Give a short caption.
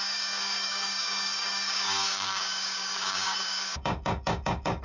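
Light scraping and clicking of hand work.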